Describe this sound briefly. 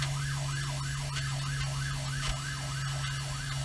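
Pierce fire engine's siren sounding in a fast, regular up-and-down yelp, heard from inside the crew cab. Under it runs the truck's diesel engine drone, which climbs in pitch and drops back a few times as it shifts gears.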